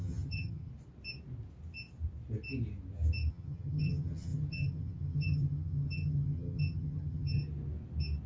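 Long-range 'gold hunter' treasure locator giving a short high-pitched beep about twice a second, evenly spaced, as it searches. A low hum runs underneath, growing stronger about three and a half seconds in.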